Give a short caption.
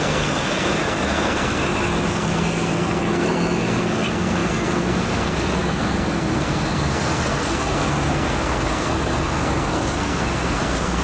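City street traffic: cars, pickup trucks and buses running and passing on the road.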